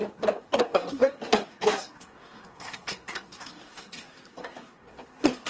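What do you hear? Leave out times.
Hard plastic toolbox parts clattering as they are handled: the lids, latches and organizer bins of a Husky Connect rolling tool system, with runs of clicks and knocks in several bursts and quieter gaps between.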